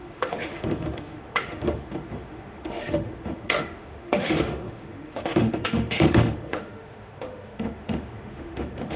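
A metal spoon stirring chopped vegetables and chicken in a metal cooking pot, scraping the bottom and clinking against the sides in irregular strokes, some with a short metallic ring.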